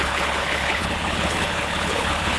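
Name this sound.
truck engine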